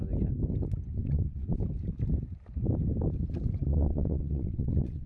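Water sloshing and splashing as a nylon trap net and a wicker fish basket are worked in shallow river water, under a heavy low rumble of wind on the microphone.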